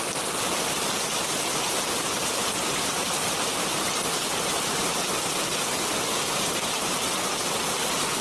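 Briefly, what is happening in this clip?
Steady rain falling, an even dense hiss with a few faint individual drop taps.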